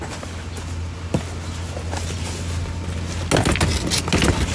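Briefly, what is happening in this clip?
A steady low mechanical hum, like a running vehicle.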